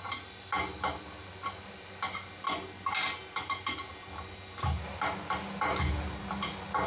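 Irregular sharp metallic clicks and clinks of a hand tool working the fastener at the hub of a vintage Maytag dryer's drum pulley, with a few duller knocks in the second half.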